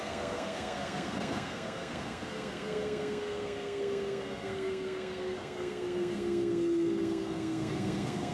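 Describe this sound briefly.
Keikyu 600 series train's Mitsubishi GTO-VVVF traction inverter and motors whining, heard from inside the passenger car: several tones fall slowly in pitch as the train slows, over the steady rumble of the wheels on the track.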